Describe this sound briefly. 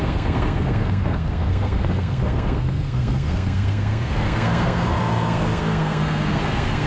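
A 250-hp outboard motor running at speed as the boat travels up the river. Wind buffets the microphone and water rushes past the hull.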